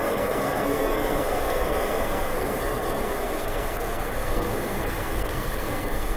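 Steady cockpit noise of a Pilatus PC-12NG turboprop rolling out on the runway just after touchdown, with the power back: a hiss over a low rumble, and a few low thumps near the end.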